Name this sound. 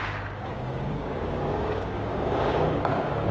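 cricket players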